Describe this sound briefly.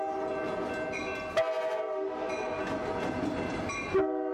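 San Diego Coaster commuter train's locomotive air horn sounding a series of blasts, each a chord of several held tones: mostly long blasts with a short one among them. Between the first blast and the rest comes a stretch of steady rumbling train noise.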